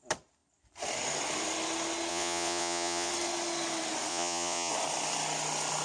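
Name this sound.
drill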